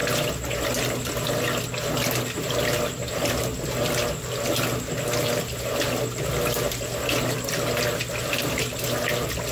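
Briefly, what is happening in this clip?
Electrolux top-load washing machine agitating a load of bed sheets in water on turbo agitation: rhythmic sloshing and splashing over a steady low motor hum.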